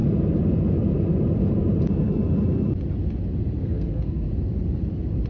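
Passenger jet airliner cabin noise in flight: a loud, steady low rumble of turbofan engines and airflow heard through the cabin wall by the window seat. It drops slightly in level about three seconds in.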